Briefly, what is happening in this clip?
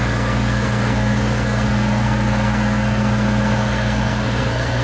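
JLG 80-foot boom lift's engine running steadily at a constant speed, a low even hum, likely working the hydraulics as the boom is raised.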